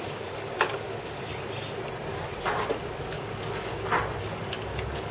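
Light clicks and short scrapes of a steel rule and engineer's square being handled against a metal casting, a few in the middle, over a steady low workshop hum.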